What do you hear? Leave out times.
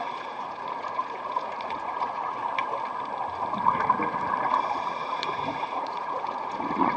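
Scuba regulator breathing heard underwater.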